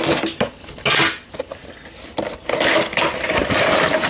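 Cardboard window-box packaging being opened by hand: the top flap is pulled open and the clear plastic tray slides and clatters, with scattered clicks, a short rustle about a second in, and busier rustling and clattering in the second half.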